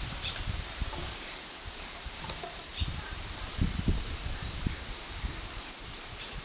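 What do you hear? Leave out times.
Insect chirring: one steady high-pitched tone that never lets up. Several dull low thumps and a couple of sharp clicks come through over it.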